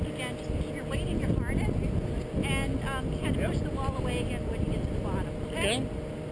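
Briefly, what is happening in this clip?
Wind buffeting a body-worn camera's microphone with a steady, rough low rumble, and people talking indistinctly in the background.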